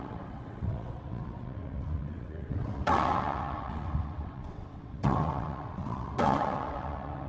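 Racquetball in play: sharp smacks of the ball off racquets and the court walls, echoing in the enclosed court. There are five hits, one fainter, and the loudest comes about three seconds in.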